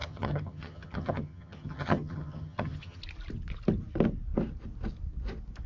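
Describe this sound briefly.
Repeated knocks, clunks and rattles of homemade plastic-pipe stabilizer arms being fitted into brackets on a plastic Pelican kayak's hull and pinned in place with metal pins.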